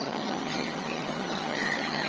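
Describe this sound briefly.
Crows cawing with small birds chirping.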